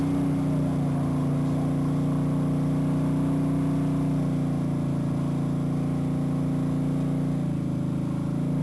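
Drag car's engine revving up and then held at steady high revs through a burnout at the start line, the rear tyres spinning and smoking.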